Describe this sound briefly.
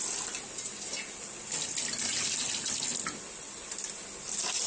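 Kitchen tap running into a steel bowl of basmati rice as a hand swishes and rubs the grains in the water to wash them.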